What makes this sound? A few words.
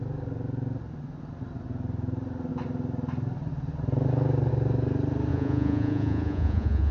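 vehicle engine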